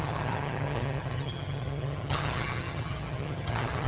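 Badminton racket strikes on a shuttlecock during a doubles rally: a few sharp hits, the loudest about two and a half seconds in and again near the end, over a steady low hum in the hall.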